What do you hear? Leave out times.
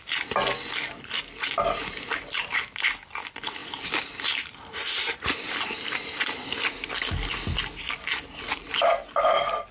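Close-miked chewing of kimchi pork-belly fried rice, a dense run of short clicks and wet mouth noises, with a wooden spoon scraping the pan as it scoops more mouthfuls.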